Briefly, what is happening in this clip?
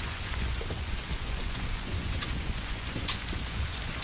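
Heavy, torrential rain falling steadily, a dense hiss with a low rumble beneath and scattered sharp ticks of drops striking close by.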